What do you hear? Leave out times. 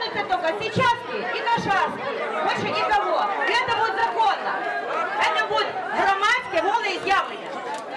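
Overlapping voices: a woman speaking into a microphone amid chatter from the crowd around her.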